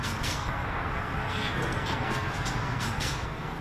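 Steady low rumble of room background noise, with a few faint, short ticks scattered through it.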